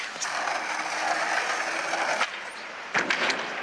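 Skateboard wheels rolling on street asphalt, a steady rumble that cuts off abruptly about two and a half seconds in. A few sharp knocks of a board follow near the end.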